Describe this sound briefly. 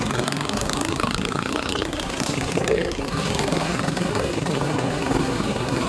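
Mini bike engines running loudly and steadily.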